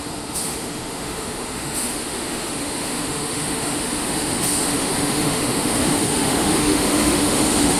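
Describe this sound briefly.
A diesel-electric locomotive hauling a passenger train rolls slowly into the station.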